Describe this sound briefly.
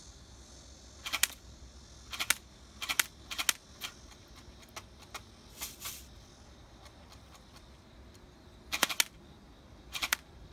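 Academy GSG522 electric airsoft gun firing BBs.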